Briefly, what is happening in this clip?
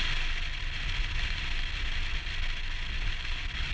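Nissan Skyline ER34 driving along a road, heard from a camera mounted on the outside of the car: a steady engine note under loud rushing wind and road noise.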